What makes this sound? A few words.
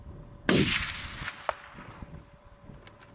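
rifle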